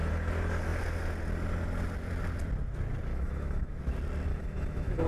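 A vehicle horn honks once at the start, a steady tone lasting under a second. After it comes the steady low rumble of a TVS Ntorq scooter being ridden, mixed with wind noise.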